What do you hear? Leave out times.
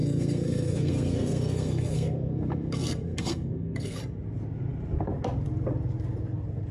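Large knife cutting fresh tongkol (mackerel tuna) on a wooden chopping block.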